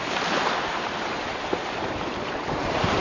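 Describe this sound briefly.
Shallow ocean surf washing around the waders.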